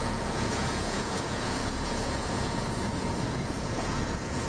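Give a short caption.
Steady, loud mechanical rumble of a vehicle barge's engines running, with a thin steady whine over it.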